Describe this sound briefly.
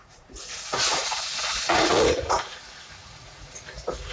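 Kitchen handling sounds.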